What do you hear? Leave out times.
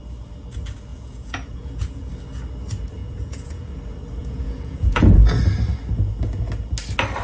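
A kitchen knife cutting and scraping a raw butternut squash on the counter.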